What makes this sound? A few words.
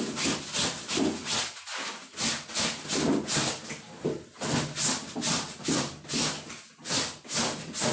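hand laundry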